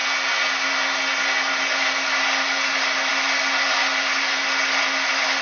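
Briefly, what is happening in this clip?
Sky-Watcher AZ-GTi mount's drive motors whining steadily as the mount slews the telescope under GoTo control to its first alignment target.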